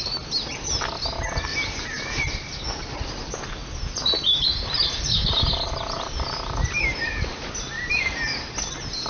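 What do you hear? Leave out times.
Small birds singing and chirping from the trees and hedges, many short quick calls overlapping.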